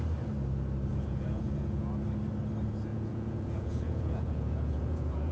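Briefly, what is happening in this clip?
Cummins diesel engine of a Volvo Olympian double-decker bus running under way, heard from inside on the upper deck.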